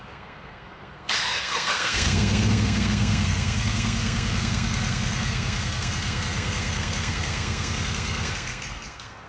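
2015 Chevrolet Silverado's 5.3 L V8 started: the starter cranks a little over a second in, the engine catches about a second later and runs with an even pulsing beat for about six seconds, then stops. Its cylinder 1 has almost no compression and misfires, even with oil added to the cylinders.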